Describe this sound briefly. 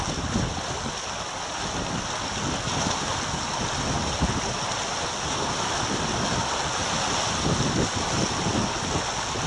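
Water rushing and hissing past the hull of a Taipan sailing catamaran under way at speed, with wind buffeting the microphone in gusts.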